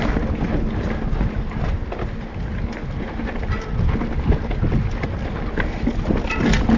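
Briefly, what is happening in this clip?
Mountain bike ridden along a dirt trail: wind rumbling on the microphone, with a steady run of clicks and knocks from the tyres and the rattling bike.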